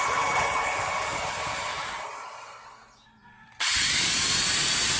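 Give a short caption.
Makita electric planer motor running unloaded at full speed with a sparking armature.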